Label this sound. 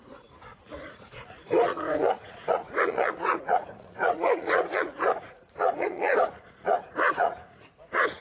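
dog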